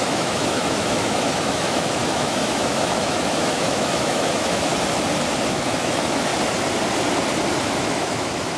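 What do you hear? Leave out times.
A mountain stream in flood, its muddy water rushing in a steady, turbulent wash.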